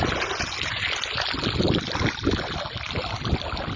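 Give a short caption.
Wind buffeting the microphone as an irregular rushing noise.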